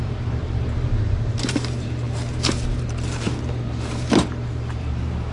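A steady low hum with a few sharp clicks and knocks, the loudest about four seconds in.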